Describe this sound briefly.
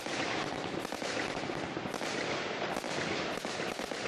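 Brothers 'Fireworks Crazy' 100-shot high-noise barrage (combination Roman candle) firing continuously: rapid, closely spaced launch bangs and bursting shots, one after another.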